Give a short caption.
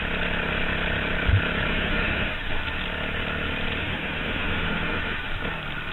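Off-road motorcycle engine running steadily.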